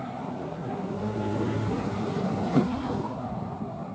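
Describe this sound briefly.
Loaded open-top hopper cars of a freight stone train rolling along the track, steel wheels on rail giving a steady rumble.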